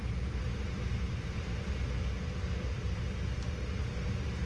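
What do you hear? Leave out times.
A steady, loud low rumble of running machinery, with short faint hisses from an aerosol spray-paint can a dozen or so times over it.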